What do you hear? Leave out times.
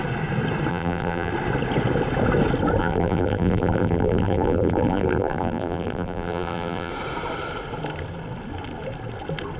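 Scuba diver breathing through a regulator, heard underwater.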